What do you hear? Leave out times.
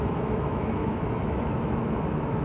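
Inside a Bombardier Movia C951 metro car while the train runs along the line.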